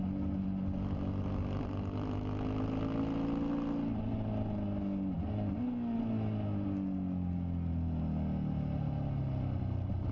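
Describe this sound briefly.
Race motorcycle's engine heard onboard at speed, its note repeatedly climbing and dropping as it is shifted up and down through the gears, with wind rush over the machine.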